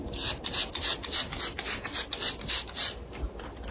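Pump spray bottle of facial mist sprayed at the face: a rapid run of about a dozen short, high hissing spritzes over roughly three seconds, the first and last a little longer.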